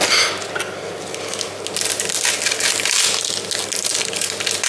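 Dry outer skin of an onion being peeled off with a knife: a run of small, irregular crackles and tearing sounds starting about two seconds in, with a sharper snap near the end.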